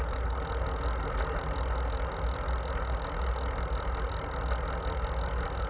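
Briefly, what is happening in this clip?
Wind rushing over the bike-mounted camera's microphone while riding, a steady low rumble, mixed with the hum of road-bike tyres rolling on asphalt.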